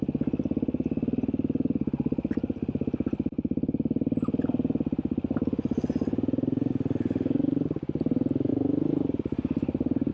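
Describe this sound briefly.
Off-road dirt bike engine running at steady moderate revs, its pitch wavering a little with the throttle, with scattered clicks and rattles from the bike on the trail.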